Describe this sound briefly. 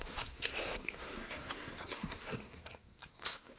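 Close-miked chewing and biting of a burger and chili cheese fries, with irregular smacks and clicks from the mouth.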